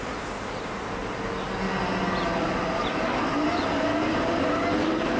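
Berlin S-Bahn class 480 electric train pulling away from the platform: its electric drive whines in several tones that rise together as it gathers speed, growing steadily louder.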